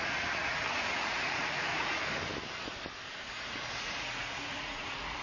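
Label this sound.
truck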